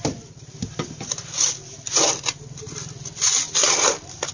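A spade scraping up loose, damp soil and tipping it into a hole, heard as several short scraping, pattering bursts of falling dirt, with a sharp click near the start.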